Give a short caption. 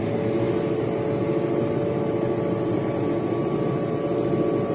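Erkunt 125 CRD tractor's diesel engine running steadily under load while pulling a tillage implement, heard from inside the cab as a constant drone.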